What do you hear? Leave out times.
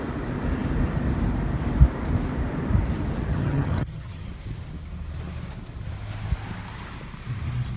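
Wind buffeting the microphone outdoors, a steady low rush with a few gusts.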